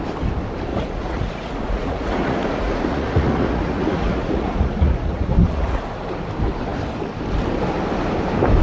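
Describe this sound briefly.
Sea waves washing against the shore, with wind buffeting the microphone.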